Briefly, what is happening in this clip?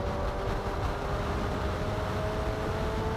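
Heavy wind buffeting on the camera microphone of a Kawasaki Ninja 1000 at expressway speed.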